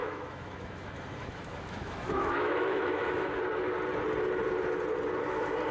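Nickel Plate Road 765, a 2-8-4 Berkshire steam locomotive, sounding its chime steam whistle: a blast that cuts off just after the start, then a long, steady blast beginning about two seconds in. Underneath is the low rumble of the moving train.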